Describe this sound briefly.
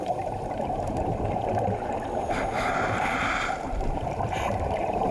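Muffled underwater noise heard through a camera's waterproof housing, with three short bursts of scuba exhaust bubbles from a diver's regulator.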